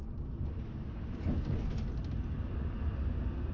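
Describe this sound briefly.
A1 class electric tram running on its rails, heard from inside the car.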